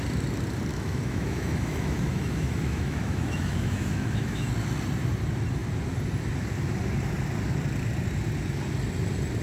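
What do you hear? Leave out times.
Heavy motorbike and scooter traffic rolling over a railway level crossing: many small engines running and pulling away together in a steady rumble.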